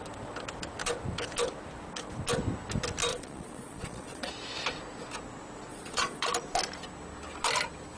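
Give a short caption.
Irregular clicks and light knocks from a vintage lantern film projector's metal body, knob and lens tube being handled, with a faint steady hum underneath.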